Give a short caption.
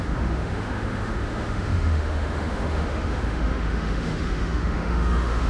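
City street traffic.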